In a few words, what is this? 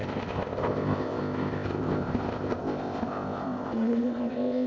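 race car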